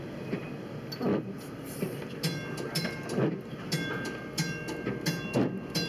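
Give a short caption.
Vintage streetcar running along its track.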